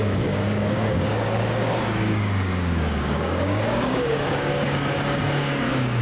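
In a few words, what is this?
SUV engine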